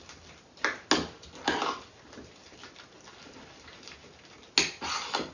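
A spoon stirring and mashing mustard into mashed potato in a bowl: a few soft clinks and wet scrapes of the spoon against the bowl, about a second in, near two seconds, and again near the end.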